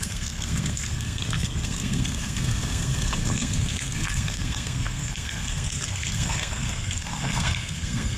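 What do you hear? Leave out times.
LKT forestry skidder's diesel engine running under load, a heavy low rumble with frequent crackles and snaps from the logs and brush it is dragging.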